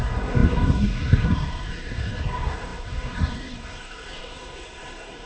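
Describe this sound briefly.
Distant radio-controlled flying wing's motor and propeller.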